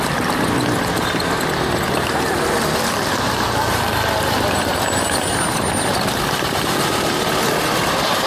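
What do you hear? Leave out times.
Steady outdoor traffic ambience: cars and vans idling and moving slowly past.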